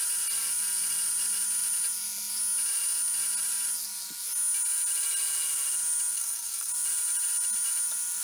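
Dremel rotary tool with a diamond point bit grinding into a cast resin (Alumilite) pen blank: a steady high whine with a few brief dips, played at four times speed.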